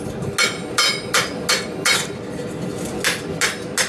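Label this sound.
hammer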